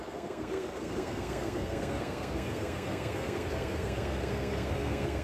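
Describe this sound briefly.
Bus engine and road noise heard from inside the cabin while driving a winding hill road.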